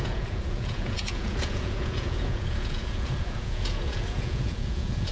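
Wind buffeting the microphone of a bicycle-mounted action camera as it rides along, a steady low rumble, with a few sharp clicks from the ride.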